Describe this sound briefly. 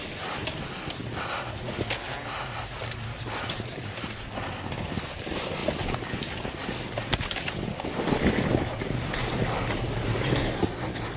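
Enduro motorcycle engine running with a steady low note on a steep downhill dirt trail, mixed with wind buffeting the microphone and the knocks and rattles of the bike over rough ground.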